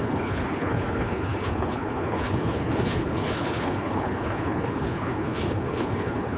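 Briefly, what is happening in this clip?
Steady low background rumble, with faint crinkling of the foil-backed silver leaf (varq) sheets as they are handled and pressed onto the dish.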